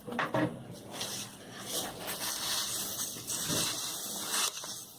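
Sugar being added to a pan of thick simmering gajrela (carrot and rice milk pudding): two quick knocks about half a second in, then a steady rustling scrape in the pan.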